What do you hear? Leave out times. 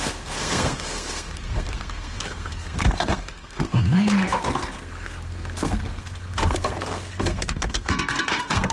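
Rubbish being rummaged through by hand in a plastic wheelie bin.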